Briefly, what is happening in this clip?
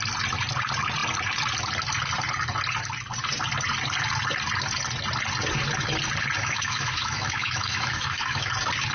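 Kitchen tap running steadily into a stainless steel sink tray.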